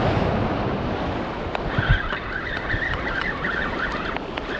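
Wind buffeting the microphone over the wash of surf on a rocky reef, with a spinning reel whirring from about two seconds in as the angler works a fish snagged on the reef.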